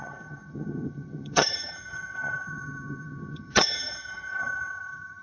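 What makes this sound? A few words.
revolver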